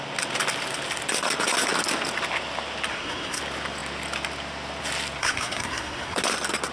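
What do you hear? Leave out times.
Drill rifles clacking as hands slap, spin and pass them in exhibition drill: clusters of sharp wooden and metal clacks.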